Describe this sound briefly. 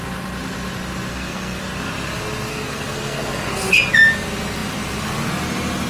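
Isuzu Forward truck's diesel engine running while the hook-lift arm is worked hydraulically.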